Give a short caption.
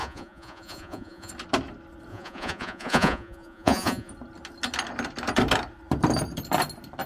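Metal ratchet tie-down straps being released and unhooked, with the ratchets and hooks clicking, clanking and rattling.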